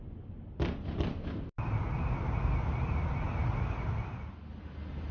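A few heavy booms about half a second in, over a steady low outdoor rumble: distant air-strike blasts over the city. The sound cuts suddenly, then comes a low rumble with a wavering high tone, then steady traffic-like noise.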